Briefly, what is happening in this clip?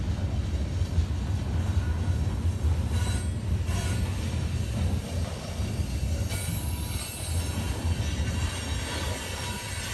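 Freight train of loaded covered hopper cars rolling past on a curve, steel wheels squealing in high swells over a steady low rumble of wheels on rail.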